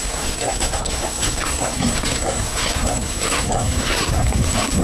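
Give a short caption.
Footsteps of people walking, a run of irregular steps, over a thin steady high-pitched whine.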